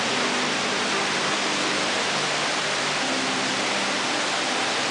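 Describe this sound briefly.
Tall indoor waterfall pouring down a wall into a pool below, a steady even rush of falling water.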